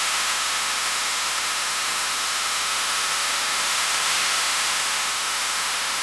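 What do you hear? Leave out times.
Steady static hiss from the audio channel of an analog 1.2 GHz FPV video link.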